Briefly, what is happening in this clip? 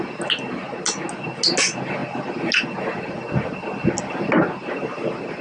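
Close-up mukbang eating sounds of king crab: a few sharp wet mouth clicks and smacks at irregular intervals.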